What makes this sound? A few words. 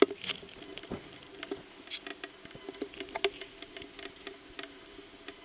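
power plug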